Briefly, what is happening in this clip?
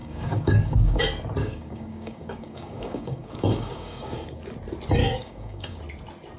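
Metal fork clinking and scraping against a ceramic dinner plate, with a few sharp clinks.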